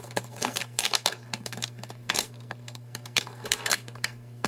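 Plastic lipstick and liquid-lipstick tubes clicking and clattering against a clear acrylic organizer tray as they are picked up and set back down in a new order, in quick irregular taps.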